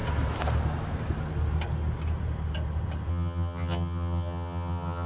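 A few sharp metallic clicks of a 17 mm open-end wrench on the high-pressure fuel line nut of an L5P Duramax injector as it is turned and repositioned. Underneath, a steady low hum of an idling engine.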